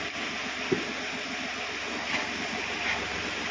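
Steady hum of a homemade evaporative air cooler's fan motor running, with one light knock about a second in.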